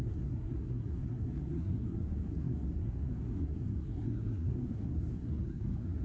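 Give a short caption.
Steady low rumble of an airliner cabin in the climb after takeoff, the engines and airflow heard through the fuselage.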